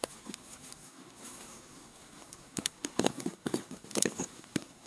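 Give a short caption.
Hands handling and crinkling something small and dry.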